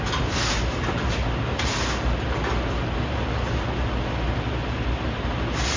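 Steady low hum of a swamp cooler running, with three short scraping rustles from work on the truck door.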